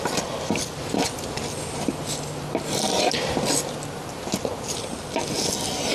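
Small knife cutting through hydrangea leaves and stem on a wooden board: a few faint, separate clicks and taps as the blade goes through and meets the wood.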